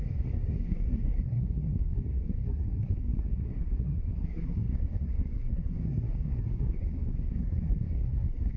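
Loud, steady wind rush buffeting the microphone on a Suzuki GSR250 motorcycle ridden at road speed, a dense low rumble that drowns out the engine.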